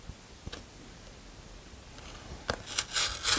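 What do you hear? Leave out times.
Hobby knife blade scraping as it cuts into a thick heavy-paper rocket body tube, drawn along a metal angle guide. There are two long cutting strokes.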